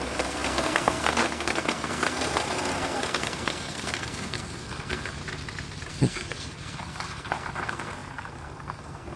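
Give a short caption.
A car engine running low under steady crunching and crackling.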